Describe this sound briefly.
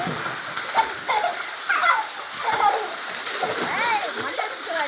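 Water splashing and churning in a small swimming pool as children thrash about in it, with children's voices calling and shouting over the splashing.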